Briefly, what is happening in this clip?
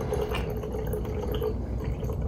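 Degreaser concentrate poured from a jug into a plastic spray bottle partly filled with water: a faint trickle and splash.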